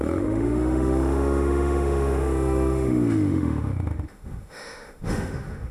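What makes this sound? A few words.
motorcycle engine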